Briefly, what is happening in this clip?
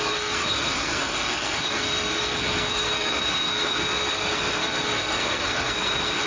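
A SpaceVac high-reach pole vacuum runs steadily, a constant rushing hiss with a low steady hum and a high steady whine.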